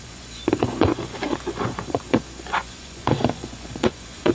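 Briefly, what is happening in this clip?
A folding rescue tool handled and set down in a clear plastic organizer box: irregular clicks, taps and knocks against the plastic.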